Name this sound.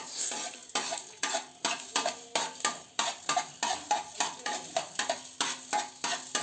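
stirring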